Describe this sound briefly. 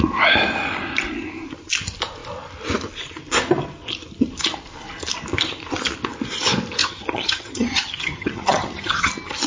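Close-up eating sounds of boiled chicken: irregular chewing, biting and wet mouth and lip smacking from several people.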